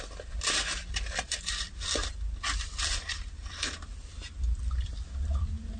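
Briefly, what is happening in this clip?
Close-up crunching and chewing of crispy fried potato chips, in irregular bites.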